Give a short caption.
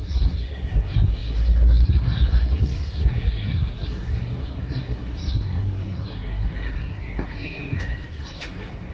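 Small birds chirping over a low rumble on the microphone.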